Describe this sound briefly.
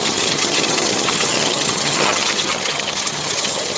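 Rump steak sizzling in a hot frying pan over beach-fire embers.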